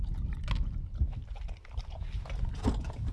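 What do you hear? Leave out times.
A large dog lapping water from a stainless-steel bowl: rapid wet slurping clicks, over a steady low rumble.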